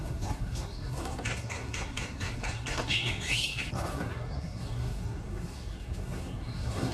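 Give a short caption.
Caged lovebirds, a Fischer's lovebird and a pale blue mutation, chattering and fluttering their wings.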